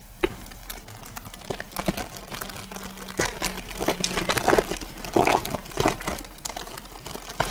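Foil wrapper of a football trading-card pack being torn open and crinkled, a faint run of crackles and rips that is loudest about five seconds in.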